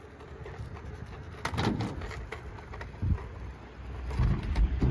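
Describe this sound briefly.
Kick scooter's small hard wheels rolling over asphalt and concrete ramps, a low rumble broken by several sharp knocks as the wheels hit ramp edges and joints.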